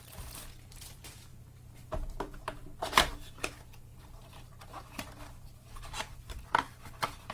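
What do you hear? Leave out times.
Plastic shrink wrap being torn and crinkled off a cardboard trading-card blaster box as it is handled and opened: irregular crackling and rustling with scattered sharp clicks.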